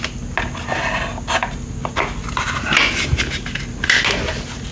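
A case saver cover being handled and fitted against a motorcycle engine's side case: about five sharp clicks and knocks with some rubbing in between.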